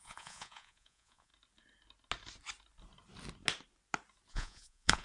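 Handling noises from plastic DVD cases being put down and picked up: a brief rustle, then a series of sharp clicks and knocks, the loudest near the end.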